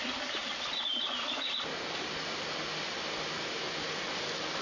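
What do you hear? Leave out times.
Small birds chirping and singing over a steady outdoor hiss.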